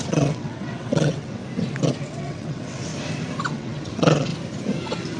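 Long-tailed macaques feeding at a pile of fruit: about five short, sharp noises at uneven intervals, the loudest about four seconds in, over a steady hiss.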